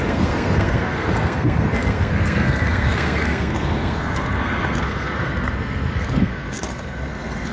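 Wind buffeting the microphone: a steady low rumble that swells irregularly, with a few light clicks.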